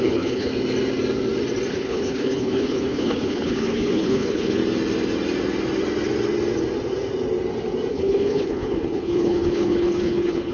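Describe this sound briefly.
Heng Long M1A2 Abrams RC tank driving, a steady running hum whose pitch steps up and down as the throttle changes.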